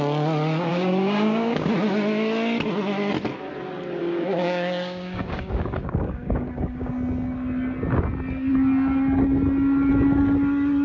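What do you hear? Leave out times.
Rally cars at speed on a tarmac stage, engines revving hard in turn.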